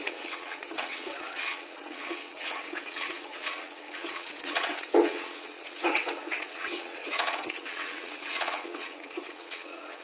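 A spatula stirring and scraping whole dried red chillies, garlic cloves and salt around a wok, with a light sizzle of oil as the chillies are roasted until lightly browned. Scattered small clicks of the spatula on the pan, and one sharper knock about four and a half seconds in.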